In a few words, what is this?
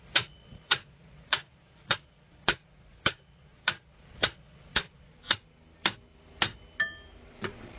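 hammer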